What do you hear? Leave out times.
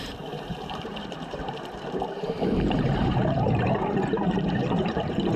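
Underwater sound of scuba breathing.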